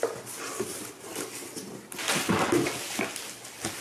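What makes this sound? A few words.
bubble wrap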